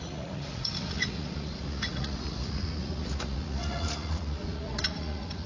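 Light metallic clicks and clinks, a few with a short ring, as a steel shaft with its bearing is handled and turned in the repaired cast bearing housing, over a steady low hum.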